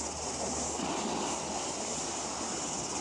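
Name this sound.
waves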